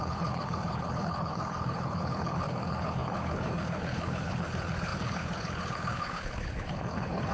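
5.9-litre 24-valve Cummins inline-six turbo diesel idling smoothly, just restarted after its fuel system was re-primed. A thin steady whine runs over the engine and fades out about six and a half seconds in.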